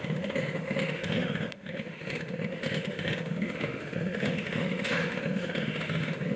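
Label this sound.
boat engine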